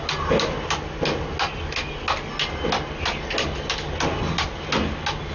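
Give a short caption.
A table tennis ball bouncing over and over on a computer keyboard used as a paddle.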